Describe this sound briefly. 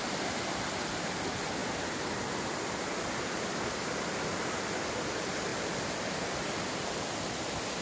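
Mountain stream rushing over granite bedrock in small cascades.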